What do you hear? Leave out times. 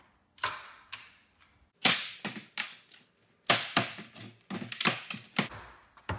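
Laminate (Formica) countertop edge strip being pried off with a pry bar, cracking and snapping away from the counter edge in a series of sharp cracks and knocks.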